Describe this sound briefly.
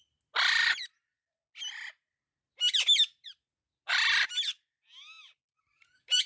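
Blue-and-gold macaw calling.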